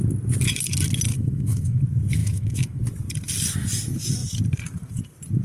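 Carabiners and other metal climbing hardware on a harness rack clinking and jangling in bursts, about half a second in, again around three seconds in, and near the end, over a steady low rumble.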